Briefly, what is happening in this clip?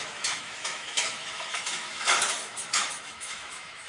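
Balls running through a steel-wire rolling-ball sculpture: continuous metallic clattering and rattling, with many sharp clicks and clinks as they roll along and drop between the wire tracks.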